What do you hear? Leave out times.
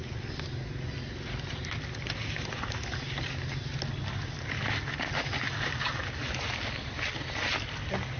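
Macaques moving over dry leaf litter: scattered crackling rustles.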